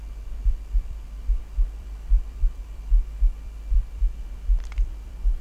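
Low, uneven throbbing rumble from a motorized display turntable turning, with a few faint clicks near the end.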